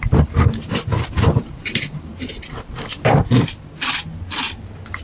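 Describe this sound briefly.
Irregular light metallic clicks, taps and scrapes from handling a washing machine motor's metal housing, with steel pliers working against the casing and mounting bracket.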